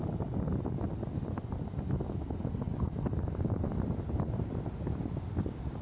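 Wind buffeting the microphone, steady and mostly low, over waves breaking on a sea beach.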